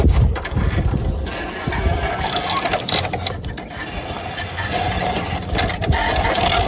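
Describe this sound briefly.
Radio-controlled rock crawler driving over rock: its motor and gearing whine in uneven spurts while the tyres scrape and knock against the stone.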